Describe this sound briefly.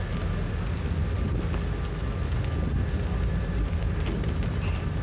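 Steady low rumble of a car ferry under way, with wind buffeting the microphone on the open deck.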